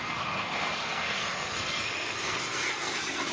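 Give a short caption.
Airbus A320 jet airliners on landing approach.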